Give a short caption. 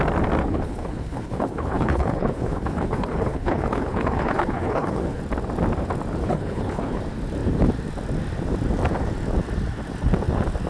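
Wind buffeting the microphone of a bicycle-mounted camera while riding at speed, a loud, uneven, gusty rumble, with road noise from the bike underneath.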